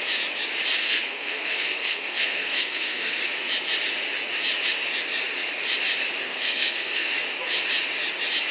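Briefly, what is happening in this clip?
Night chorus of crickets and katydids: many insects calling together in a steady, high-pitched mass of rapid pulsed chirps and trills.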